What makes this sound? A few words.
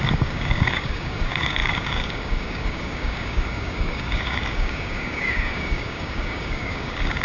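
fishing reel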